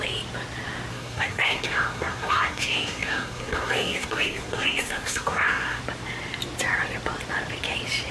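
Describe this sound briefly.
A woman whispering to the camera, with a faint steady low hum underneath.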